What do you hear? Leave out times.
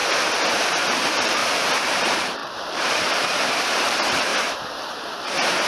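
Artificial wave pool's machine-made waves breaking and churning, a steady loud rush of splashing water.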